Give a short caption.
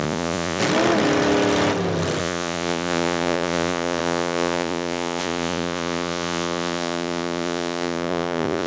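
Full-size demolition derby trucks' engines revving hard through open exhaust stacks. The pitch climbs and drops again and again as the drivers floor it and back off while ramming one another.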